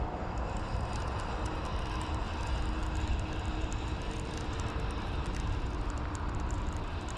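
Steady low outdoor rumble with a faint steady hum and scattered light clicks.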